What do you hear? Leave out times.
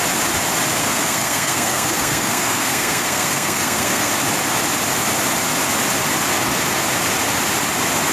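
Diyaluma Falls, a tall waterfall pouring down a rock cliff in heavy flow: a loud, steady rush of falling water.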